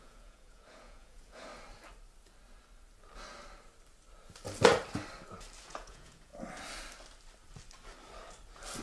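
A person breathing heavily in gasps, each breath a separate rasp every couple of seconds, with one sharp thump about five seconds in.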